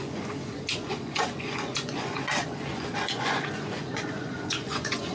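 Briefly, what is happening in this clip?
Metal fork clicking and scraping against a plastic sauce bowl and food tray, in scattered sharp clicks.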